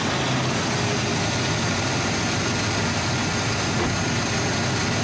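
Rebuilt 429 cubic-inch V8 of a 1968 Ford Thunderbird idling steadily, super quiet, under the steady rush of an added electric cooling fan.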